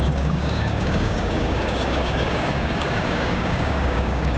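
Low, steady rumble of a pickup truck's engine and wheels as it rolls off along the rails.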